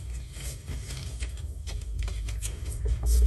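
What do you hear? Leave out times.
Raw pork belly strips being worked in a dark garlic marinade.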